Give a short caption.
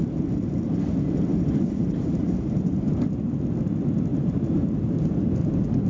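Jet airliner's engines and rolling wheels heard from inside the cabin during the takeoff run: a loud, steady, deep rumble.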